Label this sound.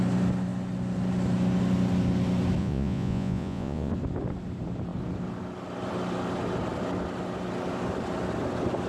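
boat motor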